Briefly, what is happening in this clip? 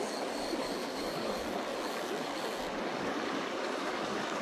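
Fast riffled stream rushing steadily over stones.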